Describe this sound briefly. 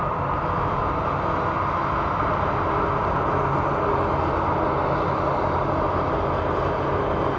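Claas self-propelled forage harvester chopping maize: a steady engine and machinery drone.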